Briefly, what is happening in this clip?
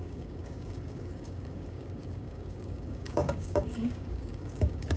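Fried chicken pieces being put and turned in sauce in a metal pan, with a utensil clinking and scraping against the pan.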